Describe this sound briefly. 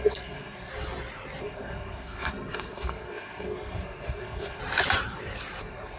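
Small metallic clicks and taps of a screwdriver working the screws out of a laptop's motherboard and the loose screws being handled.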